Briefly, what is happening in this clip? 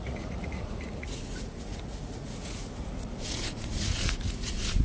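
A hand digging tool cutting and prying a plug of grassy soil: crunching, scraping strokes through dirt and roots.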